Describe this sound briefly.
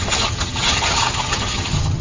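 Wrapping being crinkled and rustled by hand as a small wrapped package is opened: a continuous run of irregular crackling rustles.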